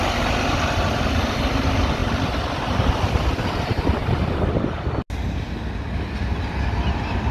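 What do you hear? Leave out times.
Open-top double-decker bus's diesel engine running as the bus passes close and pulls away.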